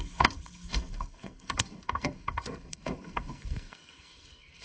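Footsteps crunching through woodland undergrowth, an irregular run of crackles and snaps that stops about four seconds in.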